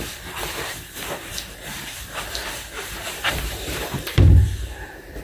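Soft rustles and light steps of a toddler walking on carpet, then a single dull, low thump about two-thirds through.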